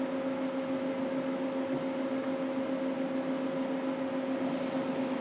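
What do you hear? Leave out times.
Daewoo Puma 240B CNC lathe running with a steady hum and two held tones.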